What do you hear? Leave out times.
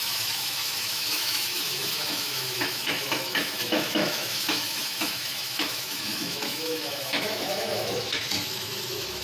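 Tomato masala sizzling in a steel kadai.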